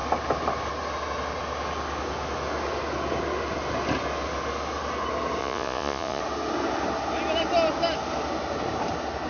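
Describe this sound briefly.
Tata Hitachi crawler excavator's diesel engine running under hydraulic load as the machine swings and digs its bucket into earth.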